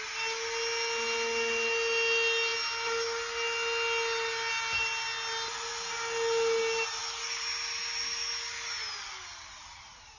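Compact trim router running steadily while cutting the edge of a curved wooden table-leg piece, a high motor whine over the rasp of the bit in the wood. It reaches full speed about half a second in, then winds down with a falling pitch after it is switched off near the end.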